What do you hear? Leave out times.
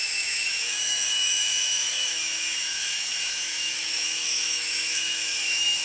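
Small electric RC helicopter's motor and rotors whining steadily, wavering a little in pitch as it flies.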